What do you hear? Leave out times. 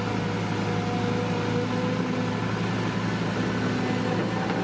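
Huina RC excavator running: a steady whine and hum from its small electric motors and gearboxes as the boom lifts and the upper body swings.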